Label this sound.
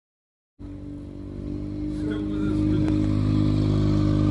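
car engine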